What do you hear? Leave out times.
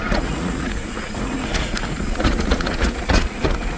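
Mountain bike riding fast down a dusty dirt trail: tyres rolling and crunching over dirt and gravel with frequent sharp rattles and knocks from the chain and frame over bumps, and wind rumbling on the chin-mounted camera.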